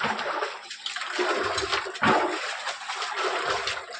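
Muddy well water gushing and splashing out in a steady rush, with a few dull knocks mixed in.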